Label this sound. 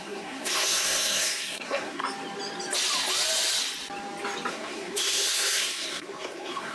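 drill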